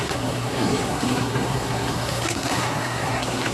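Steady low room hum with a few faint clicks and one sharper click near the end, from a plastic feeding syringe knocking against a toy poodle's plastic cone collar as the dog is syringe-fed.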